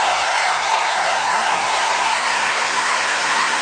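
Studio audience applauding steadily, a dense, even clapping.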